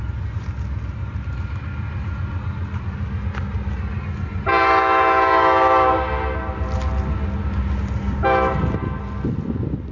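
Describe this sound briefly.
Third-generation Nathan K5LA five-chime air horn on a Union Pacific GE C44ACM diesel locomotive, sounded for a grade crossing.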